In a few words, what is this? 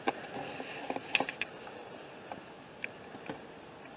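rustling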